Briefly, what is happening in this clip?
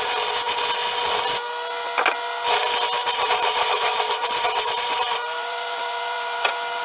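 Stick welding with a Sears Craftsman 100-amp AC arc welder on steel tubing.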